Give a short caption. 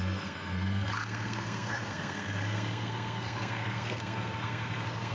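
Scale RC hydraulic excavator working, with a low mechanical drone.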